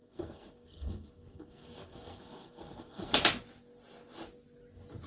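A plastic sack and a plastic bottle rustling and crinkling as they are handled, with a few soft knocks and one loud crackle about three seconds in.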